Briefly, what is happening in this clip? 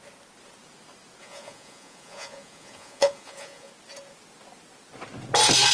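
Kitchen utensils clinking against dishes in a few sharp separate clinks.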